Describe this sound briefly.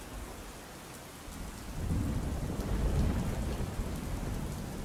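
Steady rain falling through a thunderstorm, with rolling thunder.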